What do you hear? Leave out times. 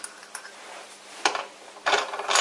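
A keyed Jacobs-style drill chuck being worked by hand: irregular metallic clicks and clinks as the chuck key turns the geared collar and tools are put into and taken out of its jaws.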